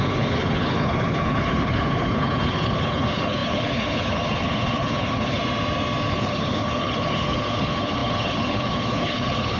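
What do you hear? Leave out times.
Goodman propane furnace running after its tripped rollout switches were reset: a steady fan-motor whine over a rush of moving air.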